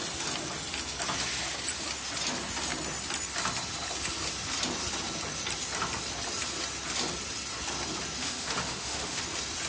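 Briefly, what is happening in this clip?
Automated power-cord plug assembly and crimping machine running: a steady mechanical din with air hissing and frequent irregular clacks from its pneumatic cylinders and tooling.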